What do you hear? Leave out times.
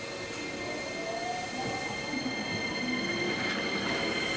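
Hankyu electric commuter train moving at the station platform, with a steady high-pitched squeal over the running rumble, growing louder.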